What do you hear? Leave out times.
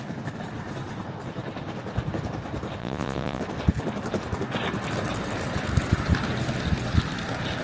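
Street ambience.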